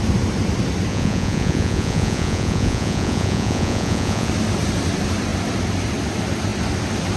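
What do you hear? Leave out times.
Steady, even rushing noise, heaviest in the low end, with no distinct events.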